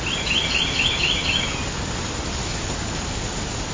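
A small bird sings a quick run of short, high chirps lasting about a second and a half, over steady outdoor background noise.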